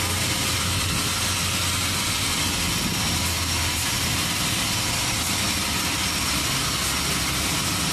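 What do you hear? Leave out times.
Steady outdoor background noise: a low rumble with an even hiss over it, and faint high ticks scattered through.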